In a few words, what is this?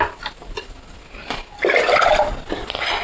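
pouring water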